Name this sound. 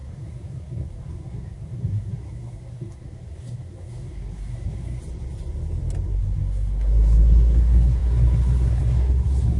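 car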